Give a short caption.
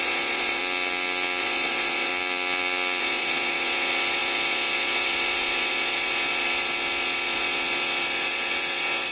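AC TIG welding arc on aluminium.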